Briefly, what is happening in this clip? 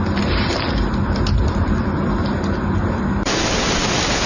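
A blade carving a bar of soap into small cubes makes a crumbly cracking.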